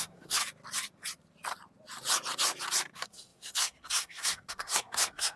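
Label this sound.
tarp scrubbing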